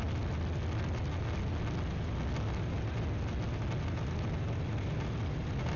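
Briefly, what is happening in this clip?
Boeing 777-300 twin jet engines at takeoff power, heard from inside the cabin: a loud, steady roar with a deep rumble through the takeoff roll, lift-off and early climb.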